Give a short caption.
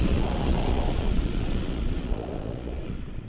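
Wind rushing over the camera microphone of a tandem paraglider in flight, swelling and easing in several gusts.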